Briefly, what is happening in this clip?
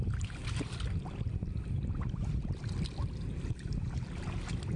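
Hands and arms groping through soft wet mud and shallow water, feeling for fish, with many short squelches and splashes. Behind them, wind buffets the microphone in a heavy low rumble.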